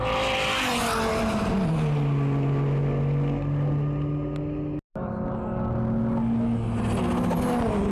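Cars passing close at speed on a race circuit's straight, one after another. Each engine note grows loud and drops in pitch as the car goes by, about a second in and again near the end. The sound cuts out for an instant just past the middle.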